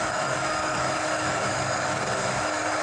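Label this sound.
belt sander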